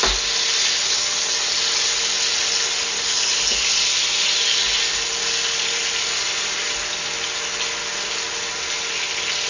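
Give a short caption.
Salmon steaks and green beans sizzling in olive oil in a frying pan, a steady crackling hiss with a faint hum underneath.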